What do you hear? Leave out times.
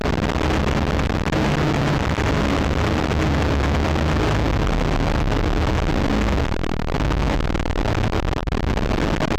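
Very loud, heavily clipped and distorted noise with a deep, shifting bass rumble.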